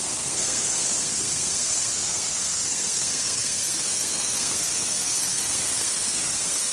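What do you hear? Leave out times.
Small handmade brass two-cylinder reciprocating engine running on compressed air from a hand-held air nozzle, with a loud, steady hiss of air.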